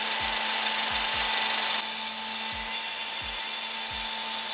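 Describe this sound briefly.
Electric drill spinning up and running steadily, turning a ridged brass vape-mod tube in its chuck while a flat file rasps against the spinning tube to grind the paint off its crests.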